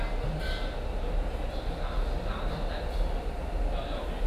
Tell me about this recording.
Inside the restaurant, The sound of cooking